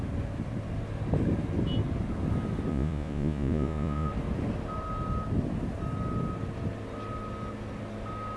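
A vehicle's reversing alarm beeping about once a second, starting about two and a half seconds in, over a steady engine hum that rumbles louder through the middle.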